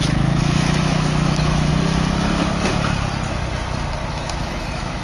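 Motor scooter engine running as the scooter rides away, its steady hum fading over the first three seconds.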